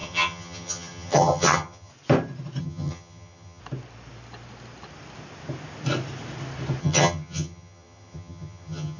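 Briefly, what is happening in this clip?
Brass fittings and hand tools clinking and knocking against a small copper boiler shell as the sight-glass fittings are trial-fitted and tightened: sharp metallic clinks.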